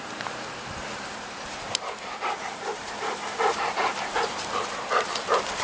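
Golden retriever and beagle puppy at play: quick, irregular bursts of dog panting and small puppy noises, starting a little before halfway and growing busier toward the end.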